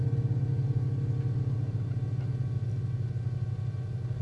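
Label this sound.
boat engine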